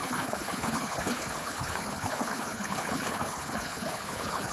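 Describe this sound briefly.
Small shallow stream flowing steadily over a low step of rocks into a pebble-bottomed pool, a continuous splashing and trickling of running water.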